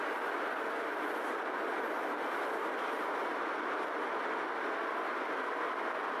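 Prague metro M1 train running at steady speed between stations, heard from inside the car: an even rumble and rush of wheels on rail with a faint steady hum.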